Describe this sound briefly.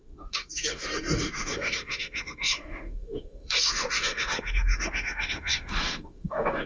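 A cloth rag rubbing and wiping the steel surfaces of a lathe collet chuck, in three spells of scratchy rubbing, with a couple of light knocks of metal parts.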